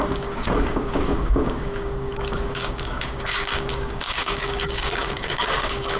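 Foil trading-card booster pack crinkling and crackling as it is handled and torn open, the rustling busiest in the second half.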